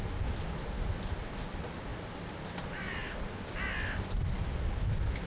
Crow-in-distance
Rainy day, a lonely crow sits on a tree and caws. Several calls at a distance. Almost inaudible traffic. Recorded in a Swiss village, 1000 meters above sea level.
field-recording, Singlecrow, lightrain, bird, nature